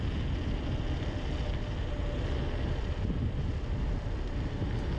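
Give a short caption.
Mountain bike rolling fast down a paved road: heavy wind noise on the camera's microphone, with a steady tyre hum.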